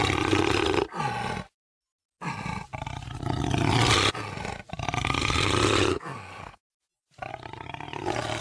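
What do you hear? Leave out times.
Jaguar roaring again and again in a long string of calls, broken several times by brief complete silences where separate recordings are joined.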